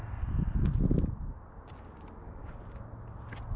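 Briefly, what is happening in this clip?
Footsteps on pavement over a steady low rumble.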